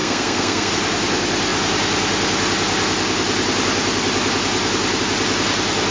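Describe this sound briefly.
Stainless-steel pressure discharge cooker running.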